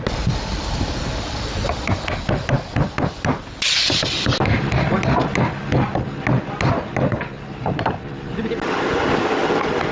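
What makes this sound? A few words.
wood knocking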